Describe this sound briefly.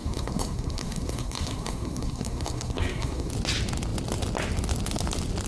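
Small wood fire burning, crackling with irregular sharp pops over a steady hiss.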